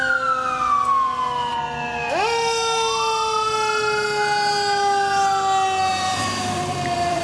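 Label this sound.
fire siren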